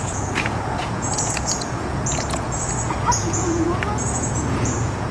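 High-pitched chirping repeated about twice a second, each chirp short and trilled, with a few faint clicks scattered through.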